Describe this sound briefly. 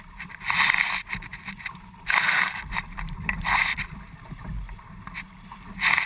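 Water rushing and splashing along a small sailing dinghy's hull as it sails through choppy sea.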